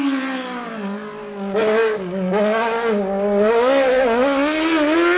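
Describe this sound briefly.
Single-seater race car's engine revving hard, its pitch climbing and dropping again and again as the car brakes for the cone chicanes and accelerates out of them.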